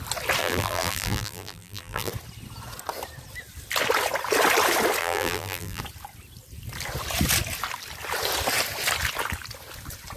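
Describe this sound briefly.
Hands splashing and sloshing through shallow muddy water, in irregular bursts, as someone gropes in the mud by hand for fish.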